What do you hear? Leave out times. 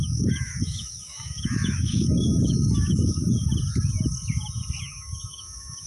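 Wind gusting on the microphone in surges, with birds chirping and a steady high insect buzz.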